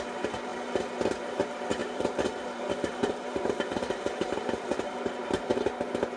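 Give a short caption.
Death Star hot-air popcorn maker running: a steady fan-and-motor hum with many sharp pops and rattles of popcorn in the plastic dome.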